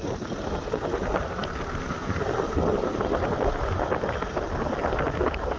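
Motor scooter riding along a road: steady engine and road noise mixed with wind buffeting on the microphone, with a thump at the very start.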